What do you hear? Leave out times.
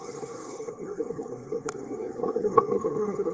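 Underwater sound of a scuba diver breathing through a regulator: exhaled bubbles rumble and bubble.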